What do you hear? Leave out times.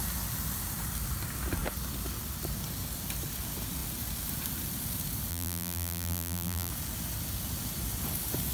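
Steaks searing on the hot grates of a gas grill.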